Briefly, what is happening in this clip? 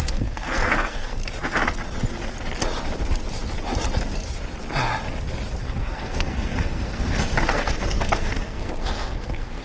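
Wind buffeting the camera microphone on a Cube Stereo mountain bike descending a dirt trail, a constant rumble under tyre noise, with repeated knocks and rattles as the bike goes over bumps and a few short scuffs.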